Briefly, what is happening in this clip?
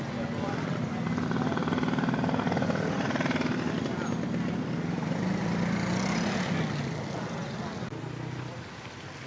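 An engine running steadily with a low drone.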